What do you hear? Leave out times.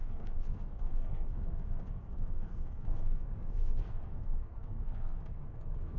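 City bus heard from inside while driving: a low rumble of the drivetrain and tyres, with small rattles and clicks from the fittings.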